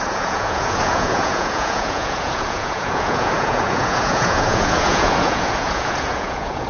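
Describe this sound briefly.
Ocean surf.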